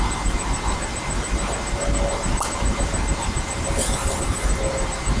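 A single short lip smack, about two and a half seconds in, as lips are pressed together and parted, over faint steady room noise.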